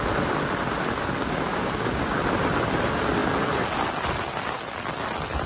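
Heavy rain pouring onto a paved road, a steady hiss of rain on the wet surface that fades a little near the end.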